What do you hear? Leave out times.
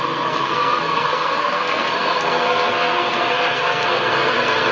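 Recorded Class 70 diesel locomotive sound from a model train's DCC sound decoder playing through its on-board speaker.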